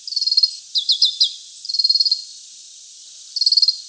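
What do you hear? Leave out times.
Oriental greenfinch calling: about five short, high-pitched bursts of rapid trilled twittering.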